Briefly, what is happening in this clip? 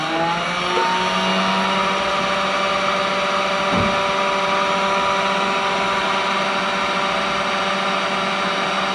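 Heat gun switched up with a click.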